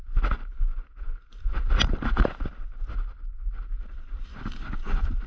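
Footsteps crunching through snow, irregular, with one sharper crack about one and a half seconds in.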